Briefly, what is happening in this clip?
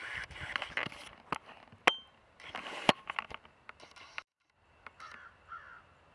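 Handling noise from a handheld camera being swung about.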